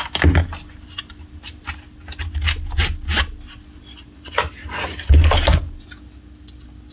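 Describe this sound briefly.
Knocks, clicks and rattles of hands working on a partly dismantled Bosch GSH4 demolition hammer: a screwdriver and the hammer's plastic and metal housing parts handled and set down on a workbench while the motor is taken apart.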